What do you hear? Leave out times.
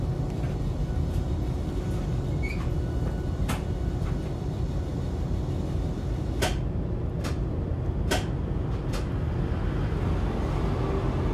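Hiroden 5100-series tram, car 5108, running, heard from inside the car: a steady low rumble of wheels on rail.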